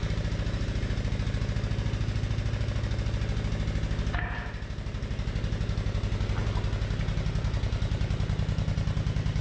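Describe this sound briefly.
A machine running steadily with a fast, even chatter.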